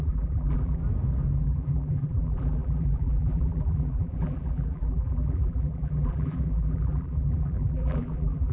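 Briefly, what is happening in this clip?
Takao Tozan Railway cable car running downhill through a tunnel, heard from on board.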